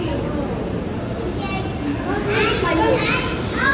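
Background chatter of children and adults, faint at first, with children's voices growing clearer after about two and a half seconds.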